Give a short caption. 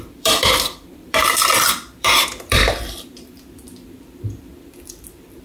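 A metal spoon scraping mashed potatoes and carrots out of a stainless steel bowl: five quick scrapes in a row.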